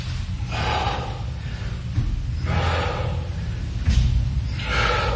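A man's faint, effortful breathing during an ab exercise: about five short, forceful breaths out, roughly one a second, each timed to tensing the abs.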